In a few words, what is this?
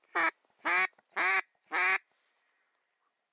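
duck call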